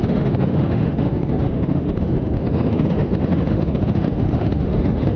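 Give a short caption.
Steady, low rumble of wind buffeting the microphone of a camera mounted on a hang glider's wing in flight.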